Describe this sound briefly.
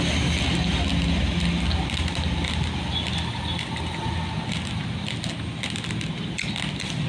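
Raw basmati rice grains crunched between the teeth.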